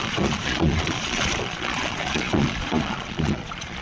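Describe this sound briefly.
A salmon being netted beside a drift boat: irregular splashes and knocks as the fish thrashes in the landing net at the water's surface.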